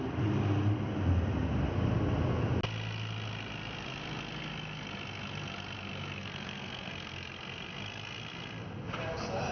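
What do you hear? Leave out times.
Antique tractor engine running hard under load while pulling a weight-transfer sled.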